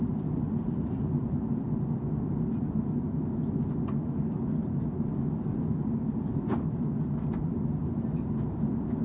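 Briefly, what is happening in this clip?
Airliner cabin noise at a window seat of an Airbus A330-300 in flight: the steady rumble of the engines and rush of air while climbing out.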